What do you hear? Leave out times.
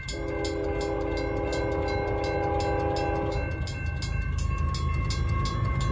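Union Pacific freight locomotive's air horn sounding the grade-crossing signal (two long blasts, one short, one long), the last blast dropping in pitch as the engine passes.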